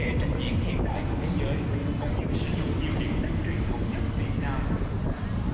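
Steady low rumble of a moving vehicle and wind noise on the microphone, with indistinct voices over it.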